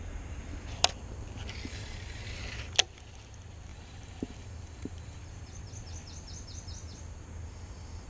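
Baitcasting reel during a cast: a small click, a brief soft whir as line pays off the spool, then a sharp click about three seconds in as the reel engages. A short run of faint high ticks follows later, over a low steady background rumble.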